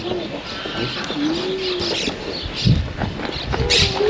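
Soft, low cooing animal calls: two drawn-out gliding tones, each about a second long, with faint chirps between them and a dull thump a little before three seconds in.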